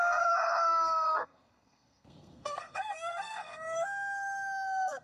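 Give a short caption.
Rooster crowing cock-a-doodle-doo again and again.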